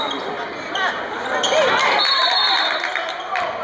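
Indoor basketball game: ball bouncing and knocks on the court, with shouts from the stands echoing in the gym. A referee's whistle sounds once, a short high blast just after two seconds in.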